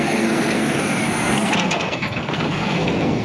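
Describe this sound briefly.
Vehicle engine running.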